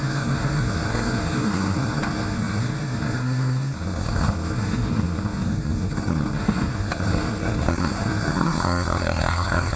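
Several motocross bikes' engines running and revving close around the rider. A steady low engine note drops out about three and a half seconds in, and near the end engines rev up and down.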